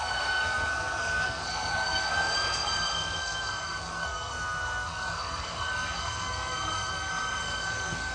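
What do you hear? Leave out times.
Intex Quick-Fill battery-powered electric air pump running steadily: a high motor whine over rushing air as it inflates a chamber of an inflatable kayak.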